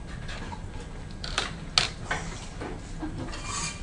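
Light clicks and rubbing of a dry-erase marker being handled, with two sharper clicks in the middle, over quiet room noise.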